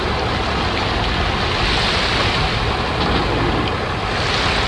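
Steady rushing outdoor background noise with no distinct events, swelling slightly about two seconds in and again near the end.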